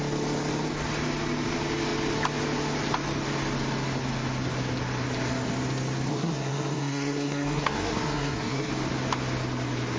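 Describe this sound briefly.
Engine of a 1991 Honda Civic hatchback heard from inside the cabin under road and wind noise while driving.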